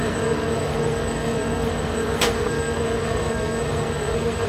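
Steady electrical hum and whine, a few pure tones held at one pitch, from an idle DIY CNC lathe whose motors and drives are powered but not turning. A single faint click about two seconds in.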